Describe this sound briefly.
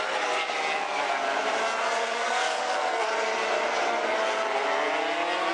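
Several racing motorcycle engines lapping the circuit, their pitches overlapping and rising and falling over and over as they accelerate, shift up and slow for corners.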